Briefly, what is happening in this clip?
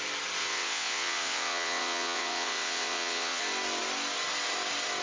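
Electric grinder with a paint-stripping disc running steadily against a steel car fender, grinding the paint off down to bare metal.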